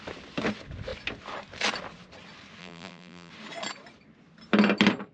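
A fabric carrying bag rustling and being handled, with light clicks and clinks of metal stakes knocking against each other, louder for a moment about five seconds in.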